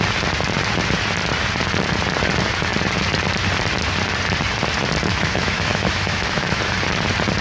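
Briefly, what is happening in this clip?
Heavy rain falling steadily on wet ground, a dense patter of drops.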